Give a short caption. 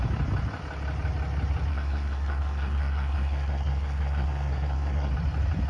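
2008 Sterling Bullet 5500 dump truck's 6.7L Cummins inline-six diesel idling steadily, with a few short louder rushes now and then.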